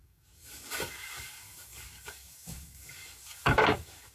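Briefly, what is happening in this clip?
A wooden board being handled on a workbench, with scattered knocks and scraping rubs against the drill stand and bench.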